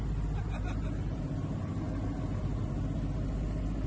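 Steady drone of a Grumman HU-16 Albatross's twin radial engines in flight, heard from inside the aircraft.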